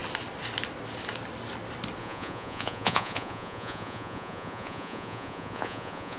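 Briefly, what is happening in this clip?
Paper and sticker sheets being handled: scattered light clicks and taps.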